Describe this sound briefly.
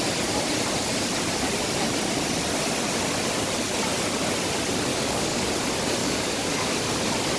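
Pailón del Diablo waterfall: a large volume of water plunging into its gorge, making a loud, steady, unbroken rushing noise.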